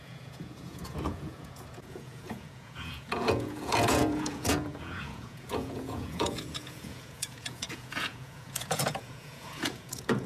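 Metal clicking and scraping of tongue-and-groove pliers tightening the threaded fitting of a braided gas hose onto a furnace gas valve, in irregular strokes, loudest about four seconds in.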